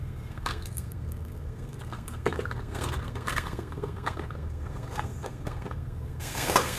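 Small black plastic drone spare parts (arm pieces and propellers) clicking and rattling against each other in a small cardboard box as they are handled. Near the end, a loud scraping rustle as the cardboard box is closed.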